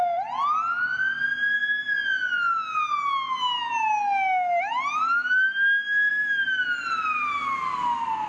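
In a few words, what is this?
siren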